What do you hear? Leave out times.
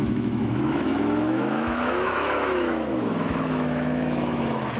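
Dodge Ram pickup's engine revving up and down several times as the truck churns through deep mud with its wheels spinning.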